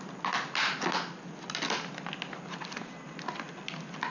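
Stiff plastic blister packaging crackling and clicking as it is pulled open, with a dense run of sharp crackles in the first two seconds and a few scattered clicks after.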